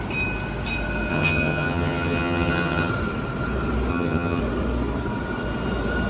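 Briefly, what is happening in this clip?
A steel-wheeled light-rail tram passing close by on wet track over road traffic.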